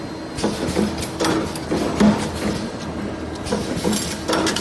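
Workshop machinery running: a steady hum under irregular sharp metallic clicks and knocks, several to the second at times.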